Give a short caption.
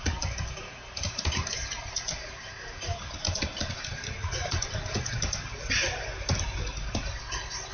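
Computer keyboard being typed on: a faint, irregular run of key clicks with brief pauses between words.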